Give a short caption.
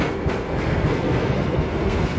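Open-top freight wagons of a long goods train rolling past close by, their wheels clattering steadily over the rail joints.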